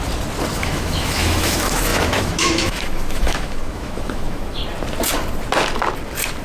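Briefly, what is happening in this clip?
Leafy branches and stems rustling as they are handled and set into an arrangement, with footsteps and a run of sharp clicks and snaps.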